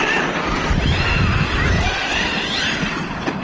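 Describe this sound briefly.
Electric motors of large RC trucks whining, rising and falling in pitch as the trucks speed up and slow down, over a low wind rumble on the microphone.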